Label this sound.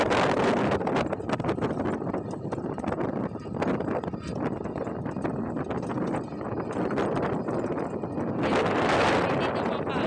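wind noise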